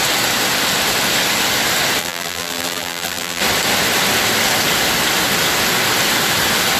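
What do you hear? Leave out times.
Steady rain falling on dense foliage and a pond, a dense even hiss of drops splashing on leaves and water.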